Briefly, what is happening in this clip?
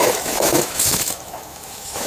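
Plastic-wrapped foam packing and paper rustling and crinkling as they are pulled out of a cardboard box.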